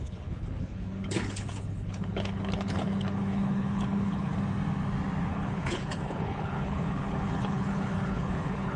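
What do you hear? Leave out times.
Small metal scrap parts clink and knock as they are handled on a pickup's bed.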